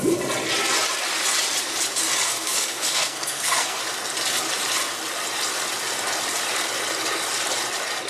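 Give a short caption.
Commercial flushometer toilet flushing.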